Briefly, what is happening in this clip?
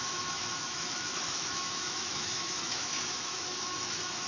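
Veneer peeling line machinery running steadily: a constant mechanical rumble with a steady motor whine and a few sharp knocks.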